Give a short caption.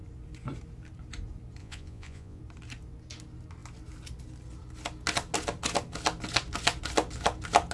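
A deck of tarot cards being shuffled by hand: a few scattered card clicks.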